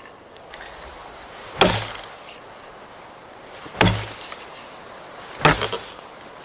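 Homemade collared axe chopping into a log: three sharp blows about two seconds apart, the blade biting into the wood.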